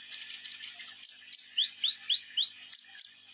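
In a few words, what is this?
sunbird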